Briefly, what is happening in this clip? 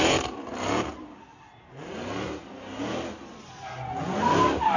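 Car engine revving hard in repeated surges while the tyres squeal and skid.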